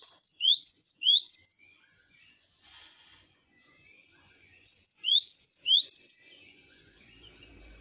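Cinereous tit (gelatik batu) singing: two bouts of its repeated two-note phrase, a high falling note followed by a lower rising one, about two phrases a second. The first bout ends about one and a half seconds in, and the second begins about four and a half seconds in.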